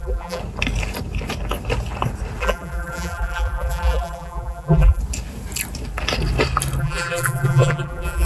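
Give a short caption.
Close-up chewing and biting of sauced fried chicken wings: scattered faint wet mouth clicks and crunches.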